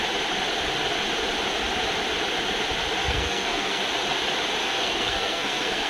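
Steady hiss-like background noise, with a brief low bump about three seconds in.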